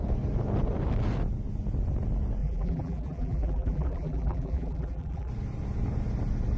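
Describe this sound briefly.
Motorboat engine running steadily at speed, with wind buffeting the microphone and the rush of water from the wake.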